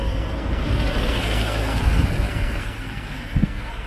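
A motor vehicle passing on the street: engine and tyre noise swell to a peak a second or two in, then fade away.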